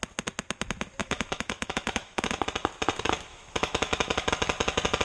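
Paintball marker firing in rapid strings of about ten shots a second, with two short breaks, about two and a half and three and a half seconds in.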